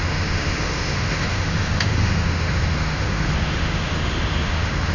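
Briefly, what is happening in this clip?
A hammer tapping on metal.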